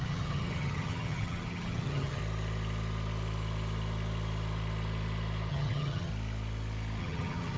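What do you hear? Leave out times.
The engine of a tracked spider lift running steadily while the machine travels on its rubber tracks.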